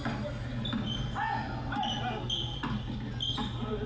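Basketball bouncing on a hardwood gym court during play, with short high sneaker squeaks, faint throughout. The knocks come at irregular spacing, about half a dozen in all.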